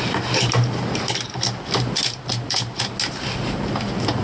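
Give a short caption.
Irregular clicks, taps and small knocks of metal mounting hardware, an IR torch and its mount, being handled and fitted onto an air rifle's scope.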